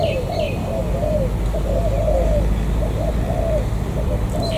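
Spotted doves cooing: a steady run of repeated low arched coos, about two a second, with a couple of short high chirps from a smaller bird over them.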